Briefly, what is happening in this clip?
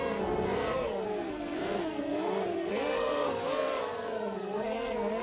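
Racing quadcopter's electric motors and propellers whining.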